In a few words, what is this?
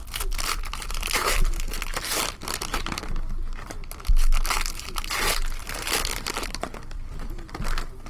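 card pack wrapper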